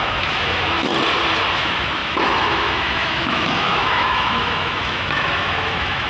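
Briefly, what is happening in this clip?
Tennis balls struck with rackets and bouncing on the court: a few sharp pops that echo through the large indoor tennis hall.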